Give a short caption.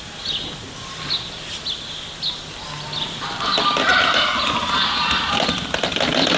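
Garden work outdoors: scattered knocks and scrapes of footsteps and tools, with short, faint bird chirps in between.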